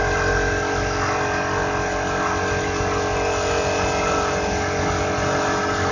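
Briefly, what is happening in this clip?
Small electric air compressor running with a steady hum while a paint spray gun hisses air.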